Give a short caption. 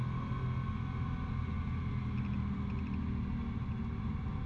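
Car engine heard from inside the cabin, revving hard under acceleration.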